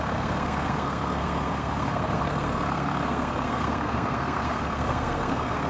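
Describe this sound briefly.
A Cummins 5.9-litre inline-six diesel engine in a Ford F800 truck idling steadily.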